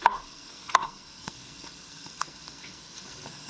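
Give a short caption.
Chef's knife cutting king oyster mushrooms, tofu and wild chives on a wooden cutting board.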